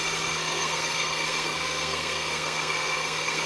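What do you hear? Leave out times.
An electric motor running steadily with a high whine.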